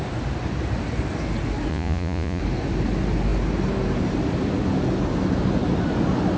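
Transjakarta bus engine running as the bus passes directly below, a low steady drone that grows louder about halfway through.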